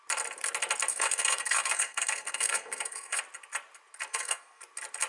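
Fast, irregular metallic clicking and rattling that starts about a third of a second in. It comes from a simple electric motor without a commutator: the cable plugs are tapped together and apart in rhythm to switch the coil's current, and the small taped-on permanent magnet turns on its mount.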